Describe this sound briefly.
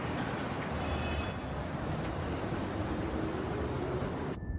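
A train rumbling steadily along the rails.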